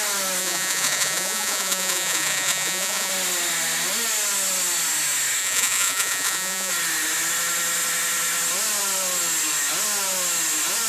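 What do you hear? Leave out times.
50cc two-stroke Derbi engine running through a variable-length trombone exhaust, revved over and over.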